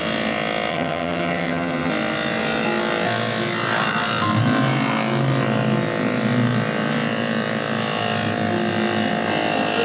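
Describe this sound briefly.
Electric dog grooming clippers running steadily while shaving off matted dog hair, their motor hum shifting slightly in pitch a few times.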